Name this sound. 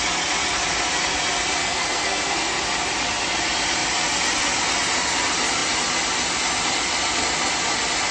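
band saw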